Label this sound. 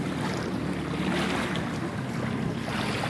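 boat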